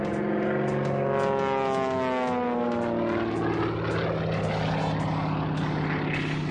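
A highly modified Waco UPF-7 biplane's 450 hp Pratt & Whitney R-985 nine-cylinder radial engine and propeller making a close, low pass. The engine note drops in pitch as the plane goes by, then settles to a steadier, lower drone.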